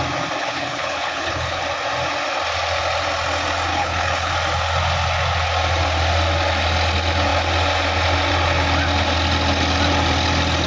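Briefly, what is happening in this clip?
Sonalika DI-50 RX tractor's diesel engine running steadily while it pulls a rotary tiller through the loose soil of a field.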